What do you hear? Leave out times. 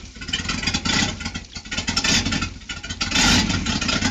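Boat's V8 sterndrive engine on its first run after winter storage.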